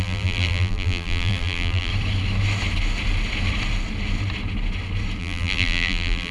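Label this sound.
bow thruster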